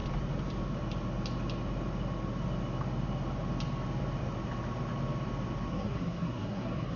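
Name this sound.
blower installation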